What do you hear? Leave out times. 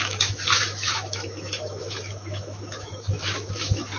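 Baking paper being peeled slowly off the underside of a sponge cake: faint, irregular crackling and rustling of the paper, over a steady low hum.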